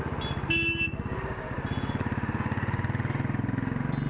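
Motorcycle engine running as the bike rides through traffic, its revs rising over the last two seconds and dropping near the end. A short vehicle horn beep sounds about a second in.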